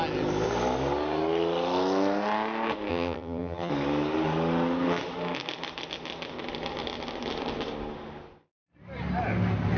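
A BMW performance car's engine revving hard as it pulls away, the note climbing, dipping briefly about three seconds in, then climbing again. From about five and a half to seven and a half seconds in, a rapid run of sharp crackles and pops comes from the exhaust, and the sound cuts off abruptly near the end.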